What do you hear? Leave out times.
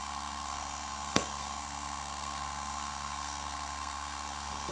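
Small electric compressor of a windshield chip-repair kit running steadily, drawing a vacuum on the chip through the resin injector, with a few light clicks.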